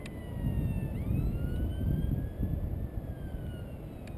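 Wind buffeting the camera's microphone high on an exposed spire, a rough low rumble, with faint tones slowly gliding up and down behind it.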